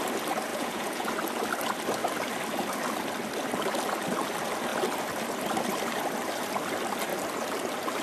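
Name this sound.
stream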